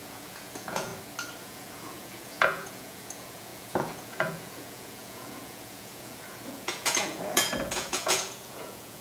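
Metal spoons clinking and tapping against spice jars, measuring spoons and a stainless steel pot as spices are measured and the soup is stirred: a few separate clinks, then a quick run of clatter near the end.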